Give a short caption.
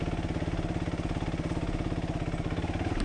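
Suzuki RMX450Z dirt bike's single-cylinder four-stroke engine running under the rider, mostly steady, with small rises and falls in pitch as the throttle is worked.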